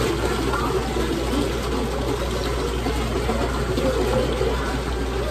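Liquid pouring steadily from a plastic gallon jug.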